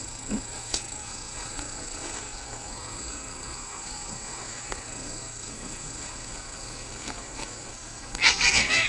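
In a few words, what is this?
cat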